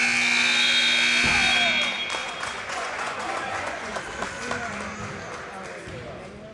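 Gymnasium scoreboard horn sounding one steady, loud blast for about two seconds as the game clock runs out, marking the end of the period. Then the voices of players and spectators in the echoing gym, slowly fading.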